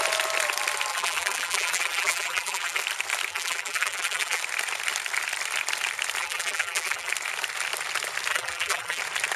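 Large outdoor audience applauding steadily: a dense wash of many hands clapping.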